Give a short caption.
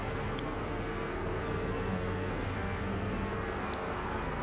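City road traffic.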